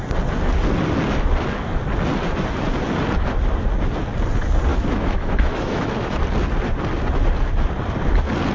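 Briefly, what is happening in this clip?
A mountain bike ridden fast downhill, heard from a helmet-mounted camera: wind buffeting the microphone, with the tyres rumbling and the bike knocking and rattling over rough ground.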